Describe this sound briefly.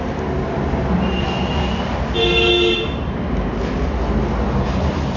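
Vehicle horns tooting over steady street traffic noise.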